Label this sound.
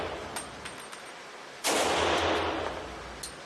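pistol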